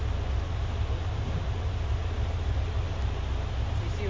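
Steady, loud rush of moving air over a deep, even rumble, with no engine note: large fans running.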